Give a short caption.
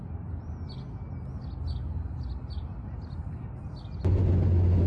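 Small birds chirping over a low traffic rumble.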